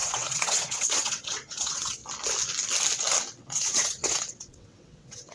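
A clear plastic bag crinkling and rustling in the hands as it is opened around a coiled probe cable. It quietens for about a second near the end, then a few more crackles follow.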